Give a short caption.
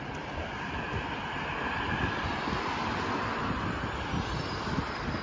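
Wind buffeting the microphone over road traffic noise.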